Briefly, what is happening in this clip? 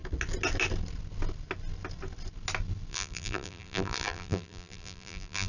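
Irregular metallic clicks and clinks of a PIT chainsaw being taken apart by hand: nuts, the side cover and the bar coming off.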